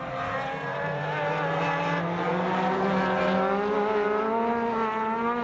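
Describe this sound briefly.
A pack of circuit-racing saloon cars passing, many engines revving up and down through the gears at once.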